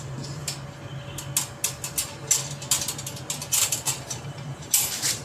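Metal wire cage door and latch rattling and clicking as a hand works the door open, in irregular clicks that grow busier after about a second and a half, with the loudest clatter near the end.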